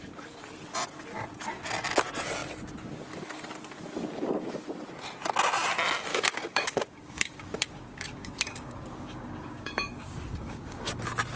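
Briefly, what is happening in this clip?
Stock scissor jack and tools being pulled out of a foam tool tray: foam and plastic scraping and creaking, with frequent small clicks and knocks of metal tools.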